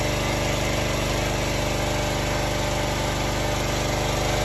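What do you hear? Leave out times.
A self-propelled feed mixer wagon's engine and cutter head working into a pile of feed. This gives way to a louder, steady machine hum with a deep drone, heard while milk is pumped through a hose into a calf trough.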